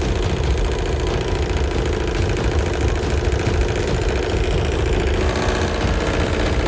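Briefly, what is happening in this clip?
PAZ bus diesel engine in a runaway, racing uncontrolled at high revs.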